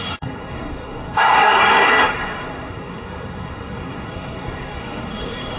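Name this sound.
siren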